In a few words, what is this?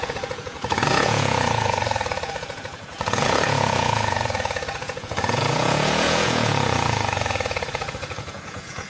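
motorcycle exhaust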